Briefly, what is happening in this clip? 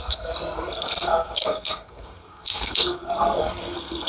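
A knife peeling the tough outer skin off a cauliflower stalk.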